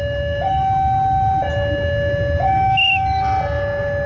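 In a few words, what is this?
level crossing alarm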